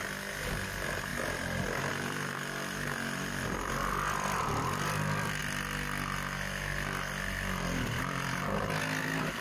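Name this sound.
reciprocating saw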